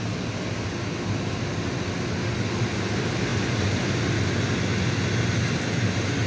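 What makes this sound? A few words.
passenger train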